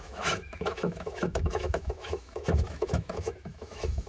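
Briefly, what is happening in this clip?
Hands working plastic trunk-floor parts and fasteners around a car's spare-wheel-well subwoofer enclosure: irregular clicking, knocking and scraping.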